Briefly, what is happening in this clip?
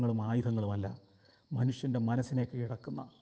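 A man talking in Malayalam in phrases with short pauses, over a steady high chirring of crickets.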